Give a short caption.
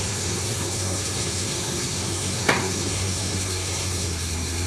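Ford CL-40 skid-steer loader's engine idling steadily.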